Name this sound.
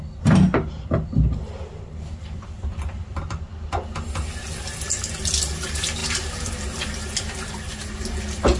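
water tap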